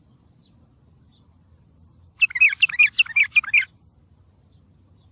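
Wild bulbul singing one short, quick phrase of about eight rapid warbled notes about halfway through, over a faint low background hum.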